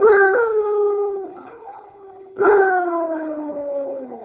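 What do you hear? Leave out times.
Basset hound howling again and again.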